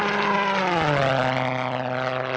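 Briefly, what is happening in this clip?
Pulse jet engine of a radio-controlled delta-wing model jet running flat out in flight, with no throttle: a loud, steady, deep drone.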